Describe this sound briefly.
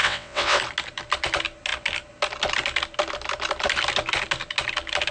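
Typing on a computer keyboard.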